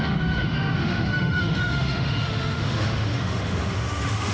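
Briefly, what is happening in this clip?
Southwest Boeing 737 jet airliner passing overhead: a loud, steady jet-engine rumble with a high whine that slowly falls in pitch as the plane goes by.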